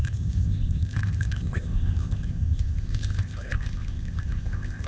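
Water splashing and trickling in short irregular strokes as a hooked carp is played near the surface, over a steady low rumble.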